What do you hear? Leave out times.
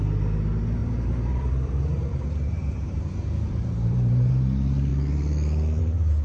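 Racing cars pulling away one after another down the pit lane, engines revving and accelerating past in a steady stream of rising engine notes.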